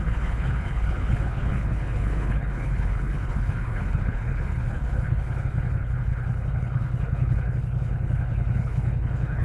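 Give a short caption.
Ducati Scrambler's air-cooled L-twin engine running under way, heard from the rider's seat, its note dropping and climbing again a few times through the ride.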